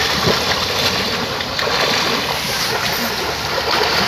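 Splashing and sloshing of a person swimming through a half-frozen river, breaking thin ice as he goes, with one sharper splash or crack about four seconds in.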